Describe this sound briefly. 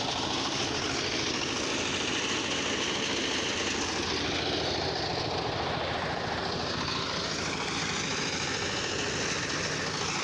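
Small single-cylinder diesel engine driving a paddy threshing machine, running steadily and loudly while rice sheaves are fed through the threshing drum.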